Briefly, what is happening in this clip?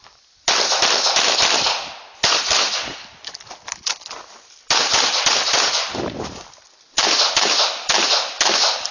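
Pistol shots from a CZ Tactical Sport fired in fast strings, six bursts of several rapid shots each, with short breaks between them while the shooter moves and shifts to new targets. Each shot is a sharp crack, and every burst trails off in echo.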